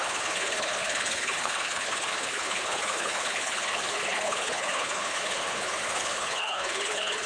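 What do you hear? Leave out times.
Modified Swaraj 855 tractor's diesel engine running.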